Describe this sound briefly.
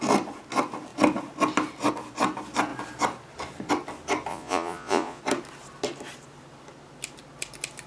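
Excess quilt batting being trimmed off a fabric bag panel.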